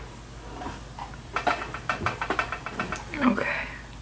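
A quick, faint run of small wet clicks as fingertips press and slide a soaked, slippery sheet mask onto the nose, lasting about a second, starting about one and a half seconds in.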